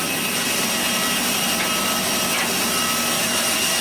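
Steady, loud jet turbine noise on an airport apron: a constant rushing roar with several steady high whining tones over it, without breaks.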